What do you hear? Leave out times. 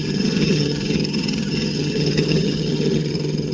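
WEN 3421 mini lathe running steadily with a motor whine, while a hand-held turning tool cuts into the spinning wood blank, giving an uneven scraping, cutting noise.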